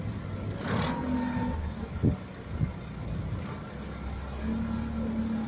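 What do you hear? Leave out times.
An engine running steadily.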